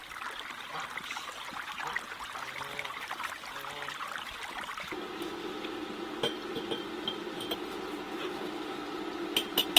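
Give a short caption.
Arc welding a steel frame with a small inverter stick welder.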